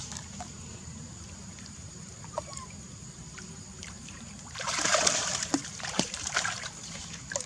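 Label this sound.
water splashing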